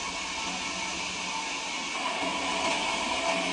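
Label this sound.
machine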